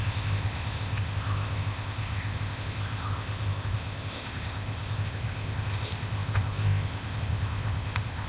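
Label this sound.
rain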